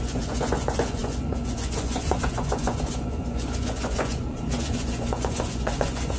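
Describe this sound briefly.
Lemon pepper being shaken from a plastic spice shaker onto fish fillets: faint, scattered soft taps and rattles of the shaker and falling seasoning, over a steady low room hum.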